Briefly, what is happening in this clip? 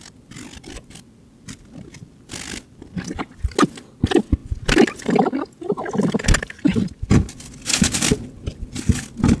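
Sped-up handling sounds of work on a coat.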